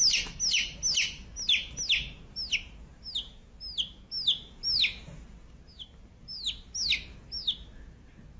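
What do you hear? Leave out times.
Baby chick peeping over and over, each peep a short high note that falls in pitch.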